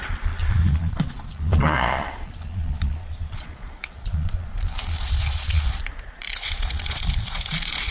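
The small reel of a kids' rod-and-reel combo being cranked in two spells of fast, fine clicking about four and a half seconds in and again near the end, over a low rumble of wind on the microphone. A short rustle comes about one and a half seconds in.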